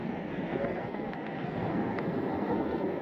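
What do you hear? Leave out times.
Whitewater rapid of a class II–III river rushing steadily, water churning over rocks, with a few faint ticks.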